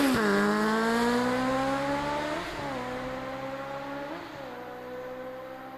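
Motorcycle engine revving hard, then dropping in pitch and pulling away: the pitch climbs slowly and dips twice more as the rider shifts up, and the sound fades steadily.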